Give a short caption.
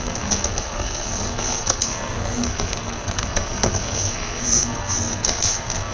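Typing on a computer keyboard.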